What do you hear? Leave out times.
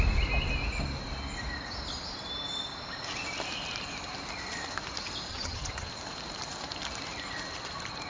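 Tropical forest ambience: a steady high-pitched insect drone, with short chirping calls coming and going over it.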